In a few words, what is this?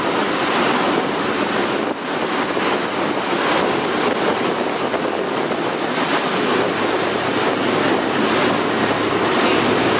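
boat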